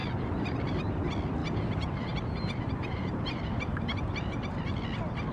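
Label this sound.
shorebird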